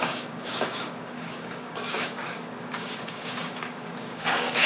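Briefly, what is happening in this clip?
Unboxing handling on a table: a knife box and a black nylon knife case are set down and moved.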